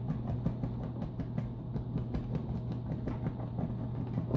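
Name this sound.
scratching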